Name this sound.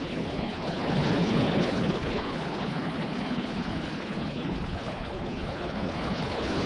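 sea waves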